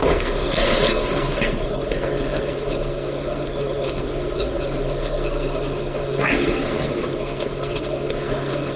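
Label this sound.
swab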